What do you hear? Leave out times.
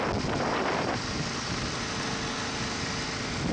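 Vehicle engine running steadily while riding slowly along a town street.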